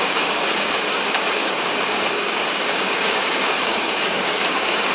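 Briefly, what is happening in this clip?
Airbus A380 cabin noise while the airliner taxis: a steady, even rush from the engines at low thrust and the cabin air, with a few light clicks and knocks scattered through.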